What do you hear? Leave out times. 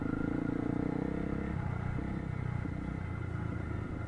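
Honda dual-sport motorcycle engine running under way on a dirt trail, its pitch rising and falling with the throttle, over wind and tyre noise.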